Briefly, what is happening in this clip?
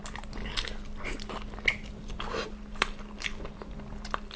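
Close-miked biting and chewing of fried dough buns glazed in chili oil: a continual run of short, crisp clicks and wet mouth sounds. A steady low electrical hum sits underneath.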